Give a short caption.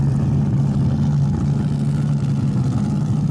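Top alcohol dragster engines idling, a loud, steady low rumble with no revving.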